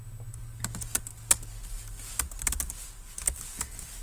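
Typing on a computer keyboard: irregular keystrokes in short clusters.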